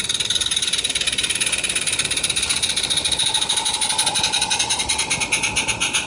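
Garden-scale live-steam model train running past, a rapid, even rhythm of beats and clicks that grows louder as the train comes out of the tunnel.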